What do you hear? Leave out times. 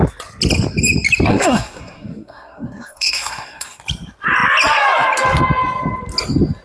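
Badminton doubles rally on a wooden sports-hall floor: a string of sharp racket hits on the shuttlecock and shoes squeaking and thudding on the court, with players' voices, in an echoing hall.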